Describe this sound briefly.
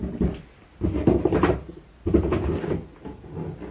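A cat in a cardboard box pushing at a plastic pet-door flap, which rattles and knocks in its frame with dull thumps against the cardboard, in about ten short bouts. The flap is caught on something at its top and will not swing open.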